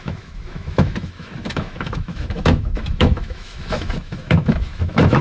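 Plastic cup-holder trim panel on a UTV dash being pried loose with a thin tool: a run of irregular clicks, snaps and knocks as its plastic corner clips let go, with the sharpest knocks about midway and near the end.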